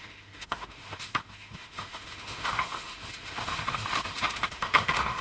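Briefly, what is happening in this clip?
Handling noise of a cardboard-flanged filament spool against a plastic spool holder.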